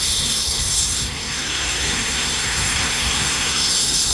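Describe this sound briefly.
Corded angle grinder running with its disc grinding against an overhead ceiling surface, a steady, loud grinding whine.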